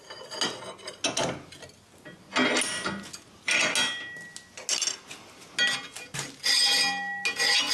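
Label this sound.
hand file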